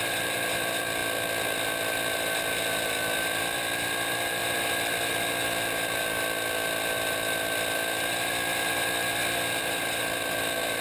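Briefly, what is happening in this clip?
Caged racing kart's engine running hard at speed, heard from on board, its pitch drifting gently up and down as the kart goes through the corners.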